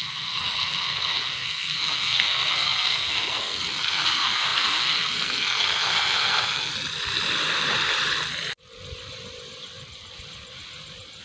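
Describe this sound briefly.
Water spraying from the sprinkler roses of metal watering cans onto dry soil and seedlings, a steady hiss.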